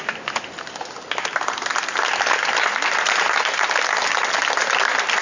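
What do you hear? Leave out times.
Audience applauding.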